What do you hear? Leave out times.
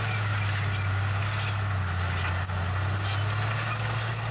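Diesel engine of a small construction machine running steadily.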